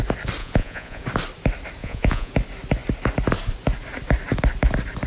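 Stylus writing on a tablet screen: a quick, irregular run of light clicks and taps as the tip strikes the glass while words are handwritten.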